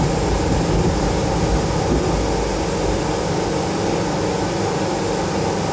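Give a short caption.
Inside a Moscow monorail car slowing to a stop at a station.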